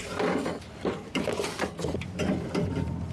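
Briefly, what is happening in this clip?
Aluminium soft-drink cans being set one after another into a portable fridge's wire basket, knocking against the wire and each other in a run of irregular clacks.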